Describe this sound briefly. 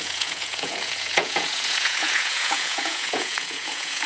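Dried red chillies and curry leaves sizzling and spattering in hot oil in a small non-stick frying pan, frying for a South Indian tempering. A wooden spatula stirs them and clicks against the pan many times.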